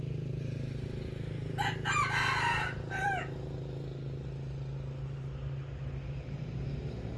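A rooster crowing once, about one and a half seconds in, the call ending on a falling note, over a steady low hum.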